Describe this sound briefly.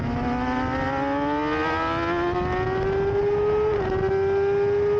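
BMW S1000RR inline-four engine in a Stohr WF1 sports racer at racing speed.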